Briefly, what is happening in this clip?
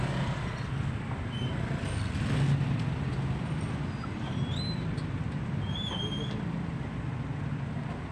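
Busy street traffic: the steady running of motorcycle and tricycle engines in slow traffic, with a few short high chirps. A louder engine passes close by late on.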